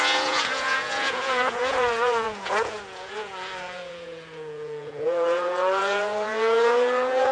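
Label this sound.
rally car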